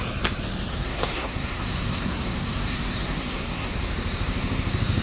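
Handheld propane torch running, its flame giving a steady hiss, with a light click about half a second in.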